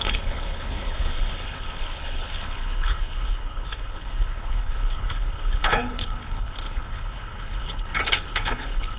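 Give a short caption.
Steel tow chain clinking and rattling in irregular clusters as it is handled and hooked onto a truck's body, over a steady low rumble.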